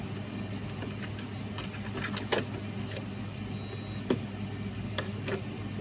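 Scattered small clicks and taps of a stepper motor and its 3D-printed mount being handled, loudest about two seconds in and again near four and a half, over a steady low hum.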